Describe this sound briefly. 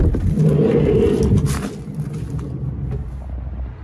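Volkswagen T6 van's sliding side door unlatched with a sharp clunk and rolled open along its track.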